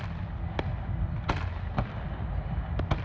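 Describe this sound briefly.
Fireworks display.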